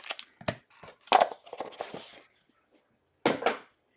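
Cardboard trading-card box and its packs being handled: a run of short rustles and taps from the cardboard and wrappers, then a louder double knock about three and a half seconds in.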